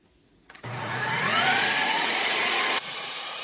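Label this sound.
food processor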